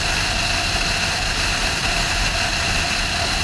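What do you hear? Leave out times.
Sportbike riding at a steady speed: a constant rush of wind on the microphone over the engine's even running, with no change in pitch or level.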